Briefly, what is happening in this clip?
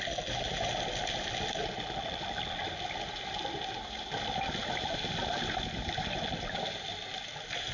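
Underwater sound of scuba diving: a steady rushing hiss.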